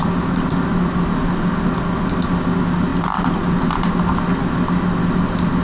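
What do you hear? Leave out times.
Scattered sharp clicks from a computer mouse and keyboard, a few of them louder, over a steady low electrical hum.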